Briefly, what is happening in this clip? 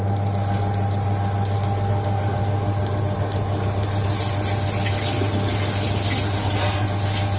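Marinated king prawns on a metal skewer sizzling and crackling in a hot tandoor.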